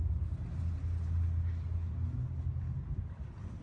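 Steady low hum of a motor vehicle engine running.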